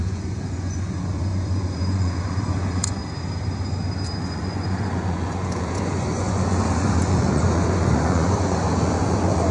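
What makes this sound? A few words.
diesel locomotive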